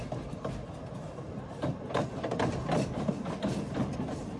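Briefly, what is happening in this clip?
Narrow-gauge railway carriage running along the track, heard from inside the open-sided coach.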